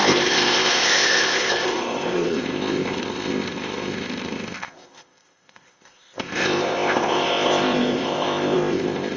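Small two-stroke engine on a cheap aftermarket carburetor running with its speed rising and sagging, then stalling about four and a half seconds in. It runs again briefly and stalls once more near the end. It won't rev without stalling, acting too lean, a sign that the carburetor's idle jet needs opening.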